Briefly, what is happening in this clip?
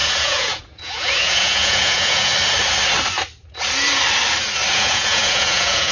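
Cordless drill spinning a wire wheel brush against the rusty steel caliper bracket slides, scouring off rust so the brake pads can ride freely.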